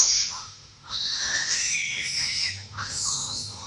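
Long-tailed macaques screaming during a fight, in three long, shrill bursts with short breaks between.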